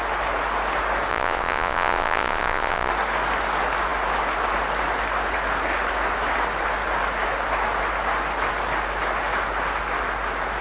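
Audience applauding, a long steady round of clapping.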